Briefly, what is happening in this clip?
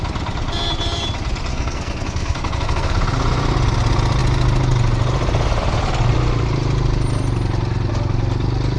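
Motorcycle engine running at low speed in stop-and-go traffic, with surrounding traffic noise.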